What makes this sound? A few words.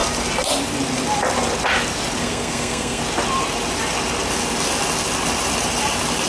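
panini press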